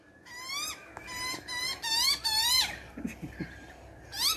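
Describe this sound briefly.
Young Australian magpie begging for food.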